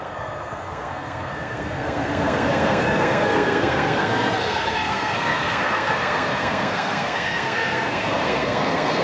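Freight train of hopper wagons hauled by an SNCF BB 27000-series electric locomotive passing close by. The rolling rumble of the wheels on the rails grows loud about two seconds in and holds steady, with faint high whines from the wheels.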